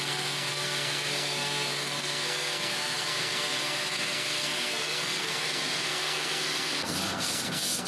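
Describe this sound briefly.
Random-orbit sander with a dust-extraction hose running steadily on an oak drawer's edge.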